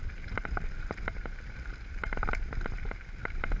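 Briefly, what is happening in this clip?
Mountain bike riding over a rough gravel track: a low rumble of tyres on stones, with quick, irregular rattling clicks from the bike as it jolts over each bump.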